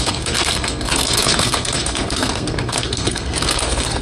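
Clear plastic packaging holding small bags of diamond-painting drills crinkling and rustling as hands handle it, a steady stream of small crackles.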